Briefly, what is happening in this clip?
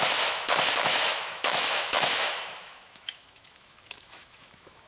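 Pistol shots.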